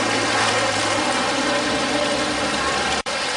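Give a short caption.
Steady hiss of moving pool water, broken by louder bursts of splashing as divers go off the springboard and into the water.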